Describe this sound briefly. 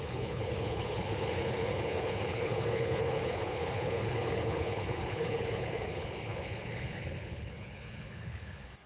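Double-deck electric commuter train passing along the track.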